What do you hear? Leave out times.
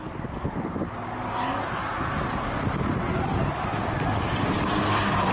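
Drift cars on track: engines revving, pitch rising and falling as the cars slide through a corner, over a haze of skidding tyres.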